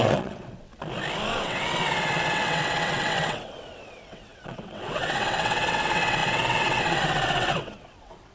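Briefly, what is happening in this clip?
Hand-held electric drill boring holes in a square metal bar clamped in a bench vise.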